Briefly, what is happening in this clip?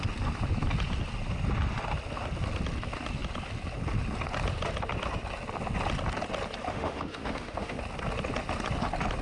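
Canyon Neuron CF9 mountain bike riding downhill over a wet, stony trail: tyres crunching over loose rocks, and the bike clattering and rattling over bumps under a low rumble.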